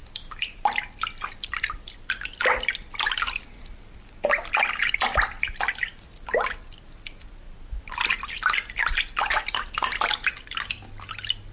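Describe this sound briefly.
Water dripping.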